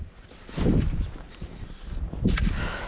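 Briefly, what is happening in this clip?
Footsteps plunging through deep snow.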